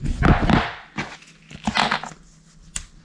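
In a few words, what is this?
handling noise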